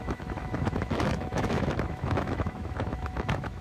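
Hurricane-force wind blowing in gusts and buffeting the microphone.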